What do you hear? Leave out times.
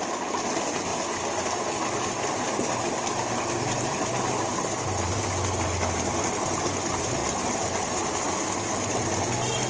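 Sunsun CEF 26000 L/h submersible pond pump running at full flow, a thick jet of water gushing from its 3-inch elbow outlet and splashing steadily into the pond.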